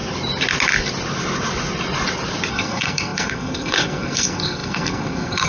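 Scattered sharp plastic clicks and taps from a used 12 V cordless drill being handled and its trigger pressed: a few spread apart, then a quick cluster near the end. The motor does not run, because dirt has jammed the switch.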